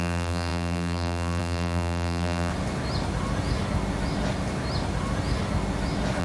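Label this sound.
bird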